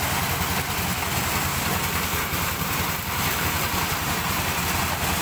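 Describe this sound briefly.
Diesel engine running steadily under load, driving a corn sheller as cobs are fed in and threshed, with the rattle of the threshing drum mixed in.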